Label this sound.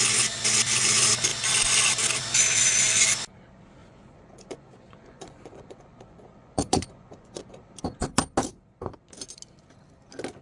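rotary tool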